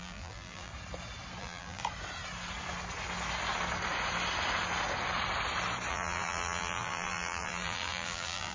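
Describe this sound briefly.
A passing vehicle.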